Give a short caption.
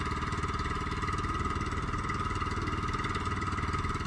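A few light clicks and rattles of a fishing net with its floats and weights being handled in a wooden outrigger boat.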